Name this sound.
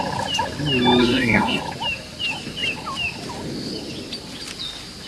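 lion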